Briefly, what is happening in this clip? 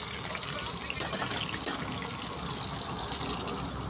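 Chopped onion, garlic and green chilli frying in hot oil in a steel kadai: a steady sizzle with a few sharp pops.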